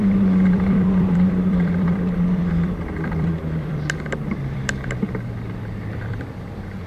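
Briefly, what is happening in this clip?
Bicycle tyres humming on asphalt while riding.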